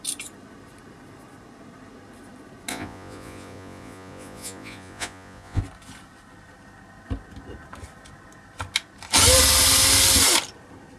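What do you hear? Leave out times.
Scattered sharp clicks and taps of small diecast metal parts and side cutters being handled on the bench.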